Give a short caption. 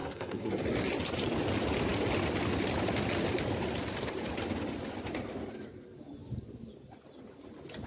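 A flock of domestic pigeons cooing over and over.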